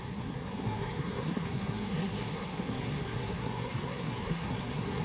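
1987 Peterbilt 379's diesel engine idling steadily, a low even hum heard from inside the cab.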